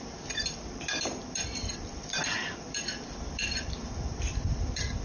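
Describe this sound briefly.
Fork clinking and scraping against a plate in short, irregular clicks as noodles are stirred and lifted.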